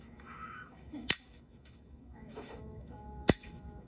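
Single-action toenail nipper snipping toenail: two sharp clicks about two seconds apart as the jaws close through the nail.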